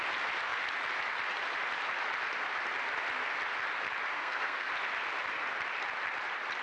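Audience applauding: a steady spell of clapping that dies away near the end.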